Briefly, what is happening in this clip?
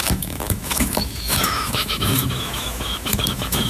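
Paper file folders being flipped through by hand in a metal filing cabinet drawer: scattered soft clicks, taps and paper rustles.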